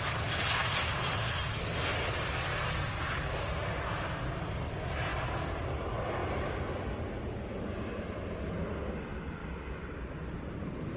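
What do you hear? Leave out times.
Jet airliner's engines running loud: a steady low rumble with a hiss on top that gradually thins out.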